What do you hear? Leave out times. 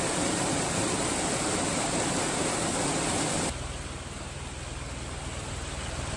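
Hot-spring water pouring from a wooden chute and cascading over rocks into a pool.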